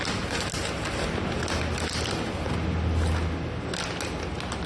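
Scattered light clicks and taps of small objects being handled, over low background noise, with a low hum that swells for about a second and a half near the middle.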